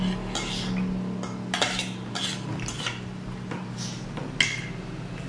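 Metal spoon and fork clinking and scraping against a plate while food is gathered up and eaten, in short irregular strokes with a sharp clink near the end.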